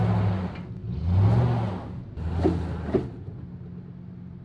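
Two-wheel-drive pickup truck's engine revving up twice with a rushing hiss, then settling back to a quieter idle; two short knocks come about two and a half and three seconds in.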